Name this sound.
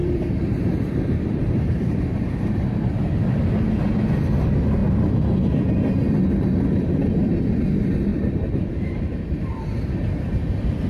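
freight train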